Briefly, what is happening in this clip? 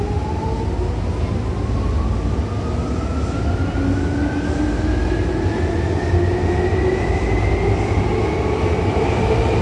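Tokyu 8500 series train's Hitachi traction motors whining as the train accelerates.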